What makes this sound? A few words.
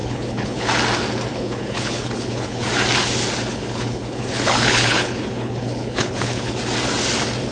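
sponge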